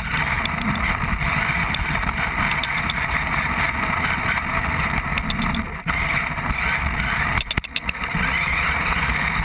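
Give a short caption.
Radio-controlled car running, heard through a camera mounted on the car: its motor and drivetrain keep rising and falling in pitch as it speeds up and slows.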